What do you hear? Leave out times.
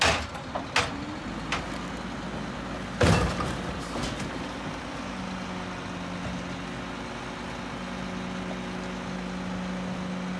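Mack LEU garbage truck running.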